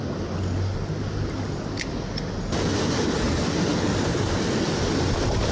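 Small stream running over rocks, a steady rush of water that steps up louder a little under two and a half seconds in. A single sharp click sounds about one and a half seconds in.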